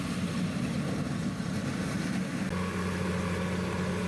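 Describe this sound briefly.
Kubota DC-105X rice combine harvester's diesel engine and threshing gear running under load as it harvests rice.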